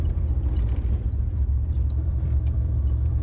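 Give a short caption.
Steady low rumble from a roofless car driving on a rough dirt road: engine, wind and road noise heard inside the open cabin. Short bits of voices come through a few times.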